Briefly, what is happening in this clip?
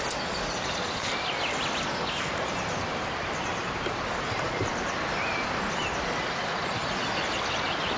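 Steady outdoor noise on a lawn with birds chirping in the background.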